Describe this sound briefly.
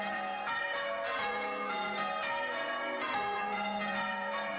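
A ring of six church bells, tenor 9 cwt in A♭, rung full circle on their wheels and heard close up in the bell chamber: loud, evenly spaced strikes one after another.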